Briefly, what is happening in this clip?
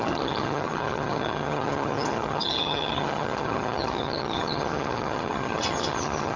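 Small garden songbirds singing.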